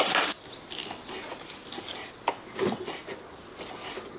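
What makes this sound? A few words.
knife chopping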